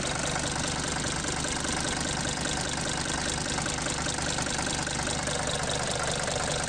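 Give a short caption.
1977 Mercedes-Benz 300D's five-cylinder diesel engine idling steadily with its diesel knock.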